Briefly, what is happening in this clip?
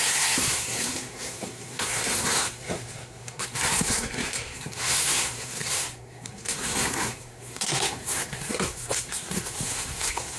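Cardboard shipping cartons being handled and opened: scraping and rustling of cardboard.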